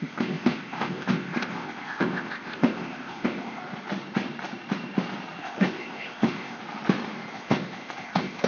College Gardens, Belfast, UK - Orange Day-Exit Strategies Summer 2021
Extended recording of the Orange Day marching bands on Lisburn Road. There are groups of people, either alone, coupled, or with their families attending the different bands marching through. On the side, some children play their own drum kits to mimic the marching bands. The road is closed off to allow safe viewing and attendance of the marches. There are instances of whistles to direct or instruct a specific marching band. It is an interesting sequence that seems never-ending since there “seems” to be an endless number of marching bands for that specific hour that they are marching through the closed road.
Northern Ireland, United Kingdom, 12 July, 11:30